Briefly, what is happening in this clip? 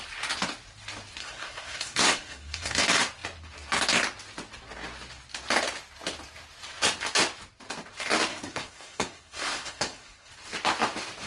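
Bubble wrap crinkling and rustling in irregular bursts as it is pulled and crumpled off a packed sign.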